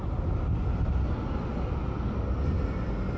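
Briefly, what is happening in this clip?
Fire engine's diesel engine rumbling as the truck approaches along a city street, growing steadily louder. It runs without a siren, returning to quarters.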